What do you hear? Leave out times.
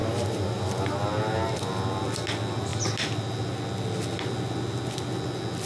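Metal spatula pressing through a tofu omelette and tapping the wooden plate beneath: a few scattered clicks and taps.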